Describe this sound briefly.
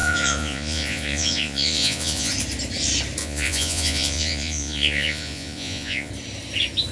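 Aviary birds chirping and twittering continuously, with wing flutters.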